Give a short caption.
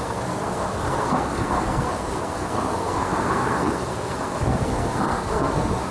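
Low rumble of wind and clothing rubbing on a body-worn camera's microphone.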